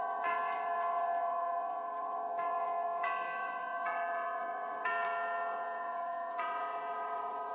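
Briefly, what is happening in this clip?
Jauch tubular-chime clock movement striking its five chime tubes one at a time with its hammers, each note ringing on and overlapping the next.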